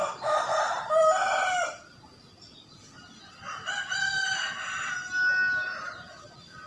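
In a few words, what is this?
rooster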